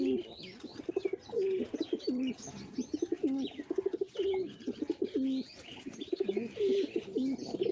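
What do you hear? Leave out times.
Giribaz domestic pigeons cooing over and over in their loft, one low rolling coo following another with hardly a pause.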